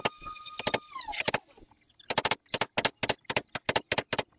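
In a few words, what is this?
workshop tools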